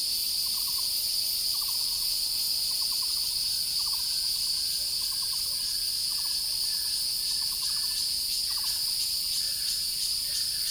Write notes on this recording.
Morning in the mountains, Birdsong, Cicadas sound, Frogs sound, Traffic Sound